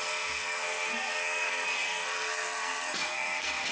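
Electric hair clippers buzzing steadily as they shave hair close to the scalp, with a few brief taps near the end.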